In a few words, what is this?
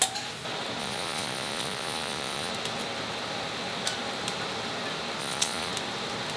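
spoon and bowl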